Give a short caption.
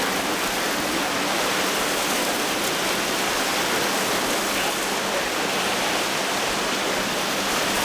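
Steady rush of breaking surf and churned wake water in a rough ocean inlet.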